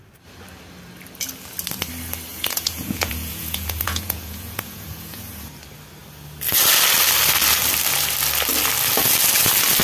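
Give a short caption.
Ghee in a steel kadai crackles faintly with a few light clicks.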